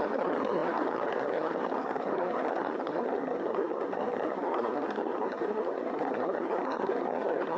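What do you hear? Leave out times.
Longboard wheels rolling over asphalt: a steady, loud road rumble picked up by a camera mounted on the board itself.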